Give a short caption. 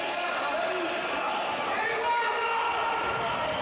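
Handball match play in a sports hall: the ball bounces on the court floor in repeated short thuds, with players' shouts and calls echoing throughout.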